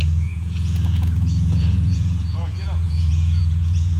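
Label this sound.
whip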